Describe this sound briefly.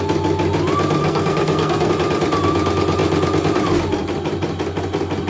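CNY computerized embroidery machine stitching a design at speed: a fast, steady needle rattle.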